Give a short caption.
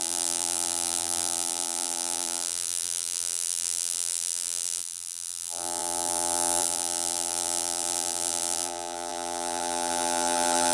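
24-litre air compressor with a 2 HP copper-wound motor running on test, its pump giving a steady mechanical clatter with a constant hum.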